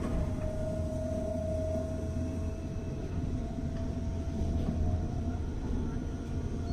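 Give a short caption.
Keifuku (Randen) tram approaching and pulling into the station, growing louder.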